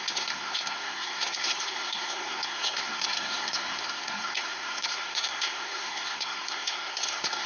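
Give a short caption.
Many small irregular clicks and taps as small rollers are picked up and set one by one into a 3D-printed roller-bearing race, in alternating directions, over a faint steady whine.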